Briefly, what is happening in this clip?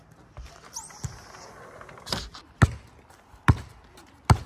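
Basketball bouncing on the ground in single, irregularly spaced bounces.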